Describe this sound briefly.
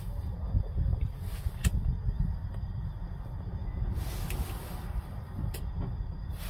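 A hardwood poker pipe being relit and puffed with a lighter: soft puffs and a couple of sharp clicks, over a steady low rumble.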